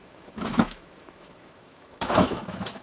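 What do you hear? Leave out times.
Cat moving in and against a cardboard box.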